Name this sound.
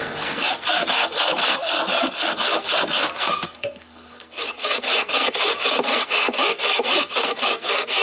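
saw and axe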